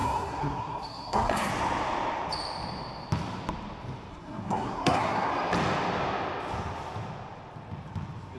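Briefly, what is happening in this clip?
Racquetball rally in an enclosed court.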